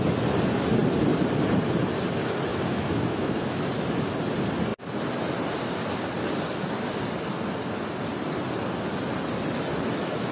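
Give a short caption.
Rough sea surf breaking and washing up over a flat stone shore, a continuous rushing wash, with wind buffeting the microphone.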